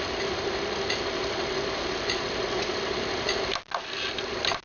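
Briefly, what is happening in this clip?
Steady faint whir of an opened clock radio's CD drive running, broken by several sharp clicks.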